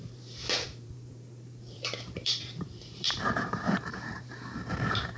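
Handling noise from a helmet being turned over in the hands: scattered sharp clicks and taps with some rubbing and rustling about halfway through, over a steady low hum.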